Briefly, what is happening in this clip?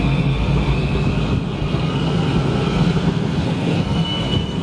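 Cabin noise of a McDonnell Douglas MD-88 taxiing, its rear-mounted Pratt & Whitney JT8D turbofans running with a steady low rumble and whine.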